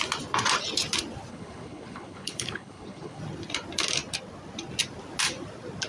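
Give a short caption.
Irregular clicks and clatter of plastic parts and small screws as the detachable front panel of a Sony Xplod car stereo is pulled off and unscrewed with a small screwdriver.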